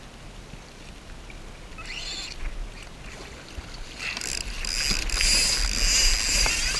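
Paddle blade dipping and splashing in choppy sea water, the splashing getting louder about halfway through as paddling starts, over wind rumbling on the microphone.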